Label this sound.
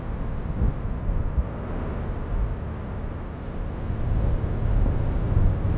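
vehicle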